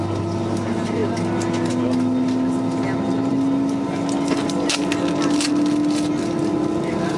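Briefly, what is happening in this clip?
Airbus A320-214's CFM56 jet engine spooling up during start, heard from the cabin.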